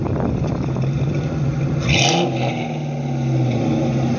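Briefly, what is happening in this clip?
2002 Mustang GT's 4.6-litre V8 exhaust, with a BBK X-pipe and Flowmaster 10 mufflers, running raspy and loud as the car pulls away.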